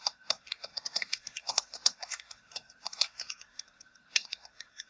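Typing on a computer keyboard: quick, irregular keystrokes, with a short pause a little past the middle.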